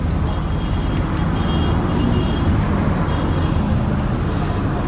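Steady street traffic noise: a continuous low engine rumble from road vehicles.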